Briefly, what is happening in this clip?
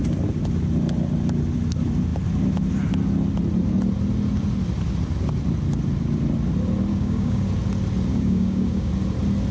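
ATV engines running steadily at idle and low revs close by, the pitch drifting a little up and down.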